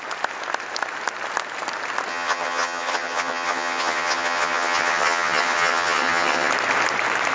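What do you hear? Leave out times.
An audience applauding.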